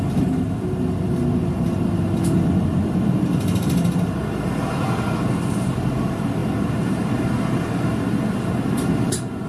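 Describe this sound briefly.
City route bus driving along, heard from inside the bus.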